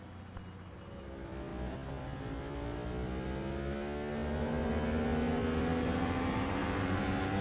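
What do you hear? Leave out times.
Street traffic with engines running.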